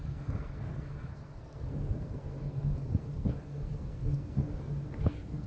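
Wind buffeting the camera microphone: a loud, low rumble, with a steady low hum underneath and a few faint clicks.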